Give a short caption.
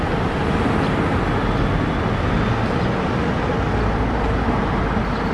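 Street traffic at a junction.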